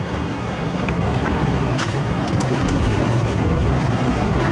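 Steady rushing wind noise on the microphone, with a few sharp crunches of footsteps on dry leaves and twigs.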